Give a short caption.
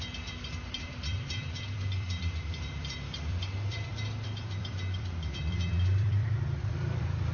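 Railroad grade-crossing bell ringing in a steady, even beat as the gates rise after the train has cleared.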